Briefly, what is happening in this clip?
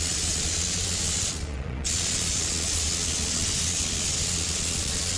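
Gravity-feed compressed-air spray gun hissing steadily as it sprays acrylic paint onto a truck cab.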